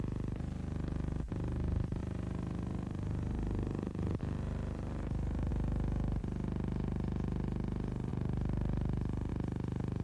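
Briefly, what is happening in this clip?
Steady low hum with no sound of the scene itself, as on a silent newsreel transfer.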